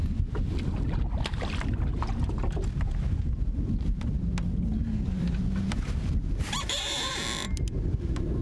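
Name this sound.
wind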